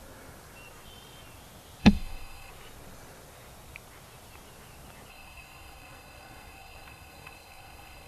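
A single sharp knock close to the microphone about one and a half seconds in, dying away within half a second, over a quiet outdoor background.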